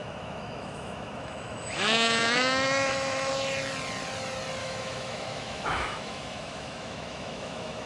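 Small RC model airplane's motor and propeller throttling up for takeoff: a whine that rises quickly in pitch about one and a half seconds in, holds, then fades and drops in pitch as the plane flies away. A short burst of noise about five and a half seconds in.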